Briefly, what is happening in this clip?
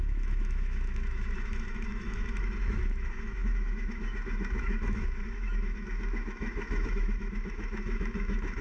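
Harley-Davidson Ironhead Sportster XL1000's air-cooled V-twin engine running under way, heard from on the bike, its note rising and falling with the throttle several times.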